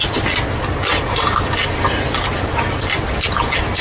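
Close-up chewing of roast pork, lechon and its skin, heard as a scatter of short, sharp, irregular mouth clicks.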